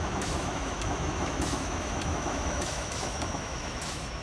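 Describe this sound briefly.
Electric commuter train running past on the elevated track: a steady rumble of wheels on rail with repeated sharp clicks over the rail joints and a thin high whine.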